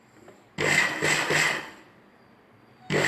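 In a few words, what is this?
sewing machine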